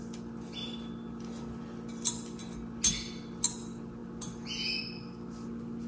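Three sharp clicks in the middle as Atmos clock parts are handled, over a steady low hum. A bird chirps twice in the background, once about half a second in and again near the end.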